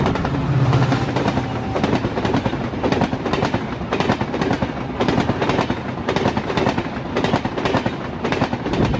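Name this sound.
train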